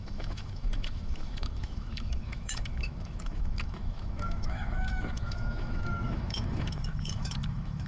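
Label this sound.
rooster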